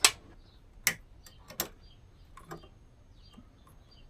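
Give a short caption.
Hands handling the parts of an opened portable power station: scattered clicks and knocks of circuit board and metal chassis.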